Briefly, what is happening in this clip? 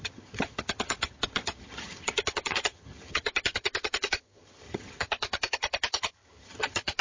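Hammer striking the steel socket of a bill hook where it fits onto its oak handle.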